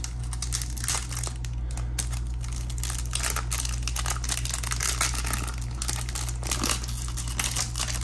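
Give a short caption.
Foil wrapper of a trading card pack crinkling and crackling irregularly as it is handled and torn open.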